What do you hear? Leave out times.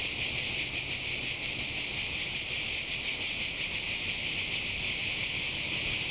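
Chorus of cicadas shrilling steadily, a loud, dense high buzz with a fast pulsing texture.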